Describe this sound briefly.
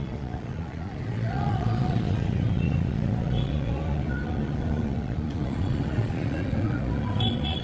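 City street traffic of motorcycles, scooters and cars passing with engines running.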